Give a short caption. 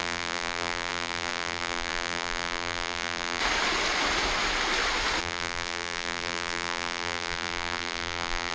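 Waterfall about 20 m high, its water sliding down a rock face into a plunge pool.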